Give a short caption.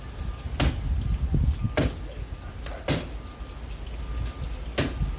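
A metal cooking utensil knocking sharply against a large metal cooking pan, about six strokes at uneven intervals, over a steady low rumble.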